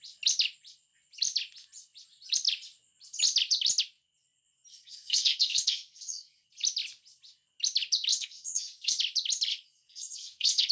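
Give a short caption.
Bar-winged prinia (ciblek) calling.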